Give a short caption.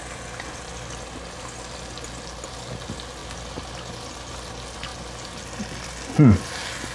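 A fig half frying in caramelizing sugar in a hot wok, sizzling faintly and evenly.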